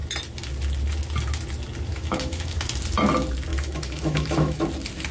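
Black cod steaks sizzling and crackling in hot oil on a ribbed steam grill pan, fully browned on both sides. A single sharper click stands out about three seconds in.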